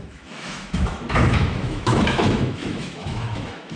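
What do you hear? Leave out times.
A dog's paws and body bumping and scrabbling on wooden cabinets and shelves as it climbs up into them. The result is a series of irregular knocks and thumps.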